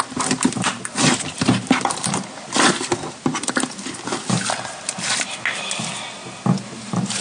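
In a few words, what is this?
slime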